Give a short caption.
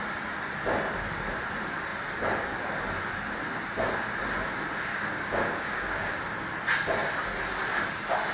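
High-pressure spray gun spraying bed liner: a loud, steady hiss.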